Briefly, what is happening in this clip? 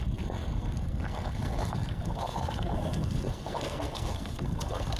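Water lapping against a fishing kayak's hull.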